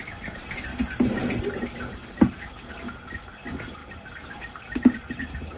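Gloved hand wiping the inside of an empty plastic wash bin with a paper towel: soft rubbing and rustling, with three light knocks on the plastic, the first right at the start, one about two seconds in and one near the end.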